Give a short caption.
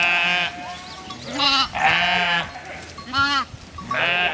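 A flock of sheep bleating: many calls, some overlapping, each with a wavering quaver.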